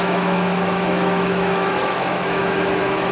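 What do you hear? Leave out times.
Machinery of an 800-ton stamping press running with a steady hum during an automatic die change.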